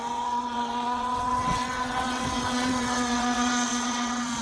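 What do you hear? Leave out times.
Two-stroke gasoline engine of a radio-controlled speedboat running near full throttle.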